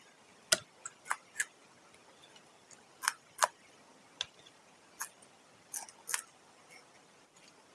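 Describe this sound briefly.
Close-miked eating of raw green chillies and samosa.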